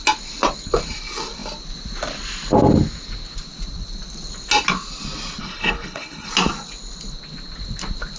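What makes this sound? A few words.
dishes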